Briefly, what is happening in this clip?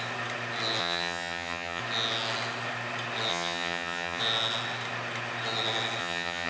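Belt-driven fly cutter on a rose engine ornamental lathe spinning and cutting into ash wood, over a steady motor hum.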